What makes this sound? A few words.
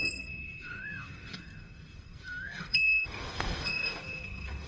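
bell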